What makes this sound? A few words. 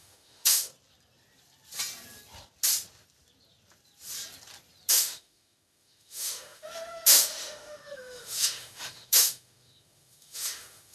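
shovel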